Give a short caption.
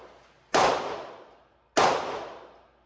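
Handgun shots fired one at a time at a shooting range.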